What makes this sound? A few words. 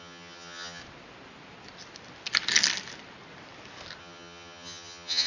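foam slime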